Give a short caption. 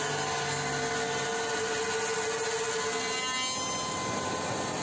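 Woodmaster four-spindle CNC wood machining centre routing wooden workpieces: the spindles run with a steady whine over dense cutting noise.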